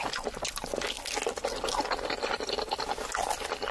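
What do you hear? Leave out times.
Close-miked eating of mutton curry and rice.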